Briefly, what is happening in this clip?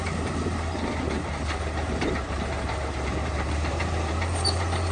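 Heavy diesel construction machinery (bulldozer and dump truck engines) running under load.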